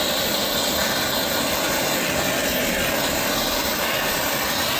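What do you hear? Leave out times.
Handheld gas cartridge blowtorch burning with a steady hissing rush as its flame is played over a plastic car bumper.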